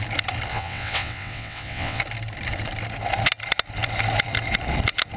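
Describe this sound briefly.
Mountain bike rolling fast downhill on a loose gravel and stone track: tyres crunching over stones and the bike clattering, under heavy wind rush on the action camera's microphone.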